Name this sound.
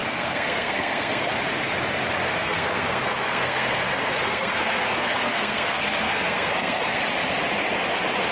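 flowing water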